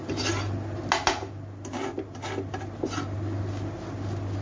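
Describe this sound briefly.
Slotted metal spatula scraping and knocking against a nonstick frying pan while a soft mashed yellow-pea masala is stirred and pressed, in irregular clicks and scrapes.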